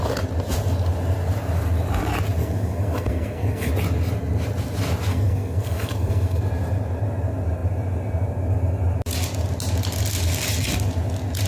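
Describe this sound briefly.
Hands tapping, rubbing and scraping on the lid of a cardboard pizza box: scattered taps.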